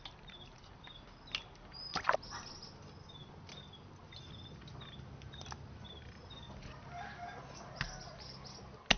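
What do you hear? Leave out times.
Water pouring and splashing in a metal basin as raw chicken breasts are washed by hand, with scattered clicks and a few sharp knocks.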